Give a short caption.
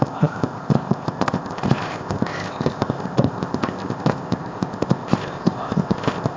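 Footballs being kicked on a grass training pitch.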